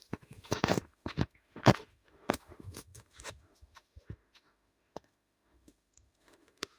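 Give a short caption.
Footsteps on dry ground and vegetation.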